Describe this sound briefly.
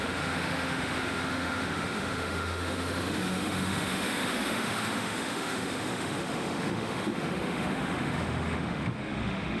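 Northern class 156 diesel multiple unit pulling away: its Cummins diesel engines running under power.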